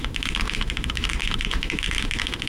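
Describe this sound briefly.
Typing on a mechanical keyboard with lubed Cherry MX Hyperglide Black linear switches, CRP keycaps and an aluminium half plate with foam dampening.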